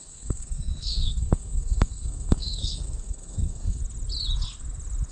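Insects chirring steadily at a high pitch, with a short high call repeating every second or two. A few sharp clicks and a low wind rumble on the microphone sit underneath.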